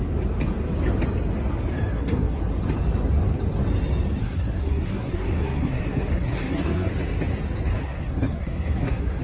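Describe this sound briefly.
Freight train boxcars rolling past close by.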